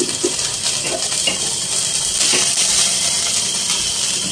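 Food frying in a hot pan: a steady sizzle with scattered sharp crackles.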